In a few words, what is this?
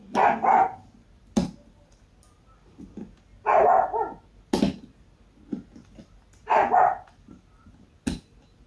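dog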